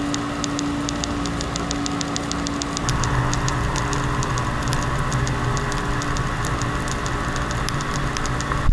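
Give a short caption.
Underwater sound heard through a camera housing on the seafloor: a steady crackle of fine clicks, typical of snapping shrimp, over a low hum.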